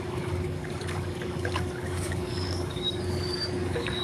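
Boat motor running with a steady low hum and a constant droning tone. Faint high chirps come in during the second half.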